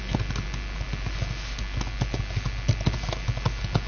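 Computer keyboard typing: quick, irregular key taps, several a second, over a faint steady hum.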